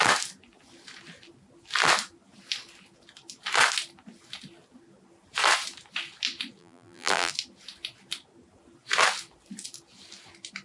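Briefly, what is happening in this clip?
Goalkeeper glove being handled and flexed on the hand.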